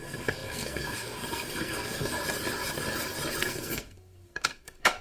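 Caran d'Ache hand-crank pencil sharpening machine being cranked, its cutter grinding the wood of a coloured pencil for about four seconds before it stops. Two sharp clicks follow near the end.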